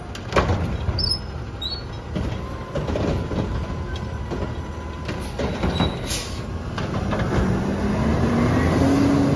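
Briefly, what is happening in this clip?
Front-loader garbage truck's diesel engine running and revving as it works its lift arms.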